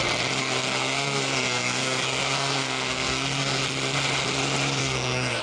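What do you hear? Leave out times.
Husqvarna 325iLK battery string trimmer with .080 square line edging turf along concrete: a steady motor whine under the hiss of the line cutting the grass edge.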